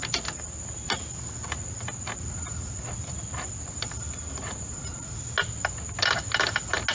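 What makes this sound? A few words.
hex wrench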